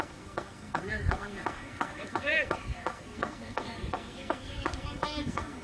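A sharp click repeating evenly, about three times a second, with brief snatches of voices.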